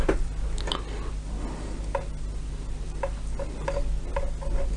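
Stiff paintbrush dabbing texture paste onto a miniature figure: light, irregular ticks and taps, coming more often in the second half, over a low steady hum.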